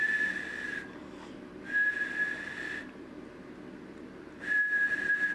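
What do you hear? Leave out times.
A two-finger whistle blown by a beginner who has just got it to sound.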